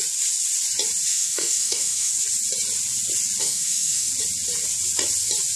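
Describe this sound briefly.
Minced pork sizzling in a metal wok as it is stir-fried, the metal spatula scraping and knocking against the pan again and again over a steady high hiss of frying.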